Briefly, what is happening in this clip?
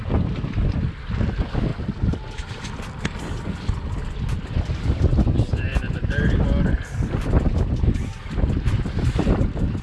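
Wind buffeting the microphone in uneven gusts over the wash of choppy water around a small boat at sea, with indistinct voices now and then.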